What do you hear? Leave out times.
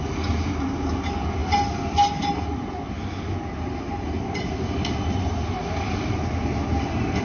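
Light rail tram passing at low speed.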